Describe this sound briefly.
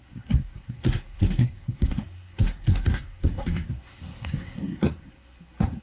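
Typing on a computer keyboard: about twenty irregular key taps, some heavier than others.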